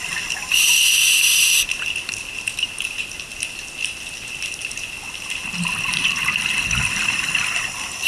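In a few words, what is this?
scuba regulator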